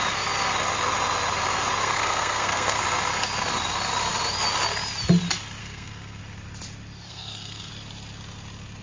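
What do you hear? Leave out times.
An engine running steadily, broken by a few brief drops where the picture cuts.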